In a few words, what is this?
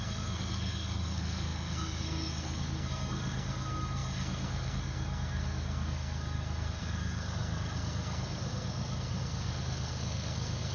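freight train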